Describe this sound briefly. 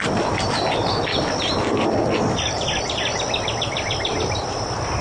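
Woodland ambience: a steady high-pitched insect drone.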